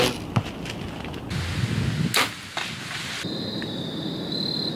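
Two bow shots: each a sharp crack of the bow going off, followed about half a second later by a fainter smack as the arrow strikes. The first comes just after the start, the second about two seconds in, after which a steady high insect trill carries on.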